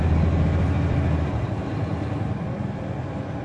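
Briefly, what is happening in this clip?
Caterpillar C13 ACERT diesel engine of a NABI 40-foot transit bus, heard from the rear seats.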